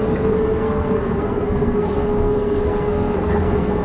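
Bombardier B-series electric multiple unit running at steady speed, heard from inside the carriage: a continuous rumble with a constant hum.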